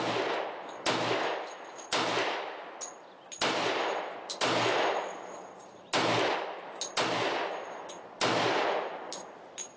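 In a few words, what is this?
pistol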